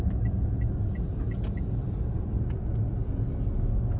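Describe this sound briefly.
Steady low road and engine rumble heard inside a moving car's cabin.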